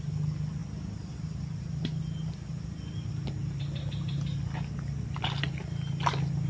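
Footsteps on dry leaf litter and palm fronds, scattered crackles that come thicker and louder about five and a half seconds in, over a steady low hum, with a few faint short high chirps.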